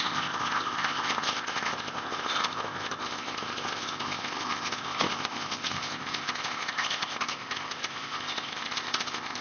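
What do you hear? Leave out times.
Several HEXBUG Nano Nitro vibrating robot bugs buzzing and rattling steadily as they skitter over plastic track and habitat pieces, with a dense patter of small clicks.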